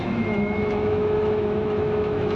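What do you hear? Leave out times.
Scania N230UD Omnidekka double-decker bus heard from inside the passenger saloon: its 9.3-litre five-cylinder diesel engine pulls and changes gear, the pitch climbing and dropping several times.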